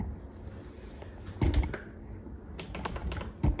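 Air fryer controls clicking a few times as the cooking temperature of 360 degrees and the six-minute time are set: a sharp click about one and a half seconds in, then more around three seconds and near the end.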